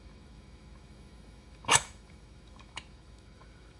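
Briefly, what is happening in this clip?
Small metal parts clicking and clinking as a circlip installer tool is pressed to fit a wrist-pin circlip into a chainsaw piston, on an attempt that fails to seat the clip.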